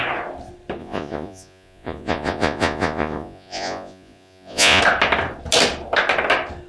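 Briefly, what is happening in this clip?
Foosball table in play: sharp clacks and knocks as the ball is struck by the plastic players and the rods are worked fast.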